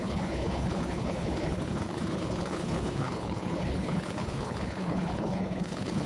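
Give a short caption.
Big-twin sprint bike engine (George Brown's Vincent-based Nero), normally aspirated and running on about 20% nitromethane, running on the starting rollers.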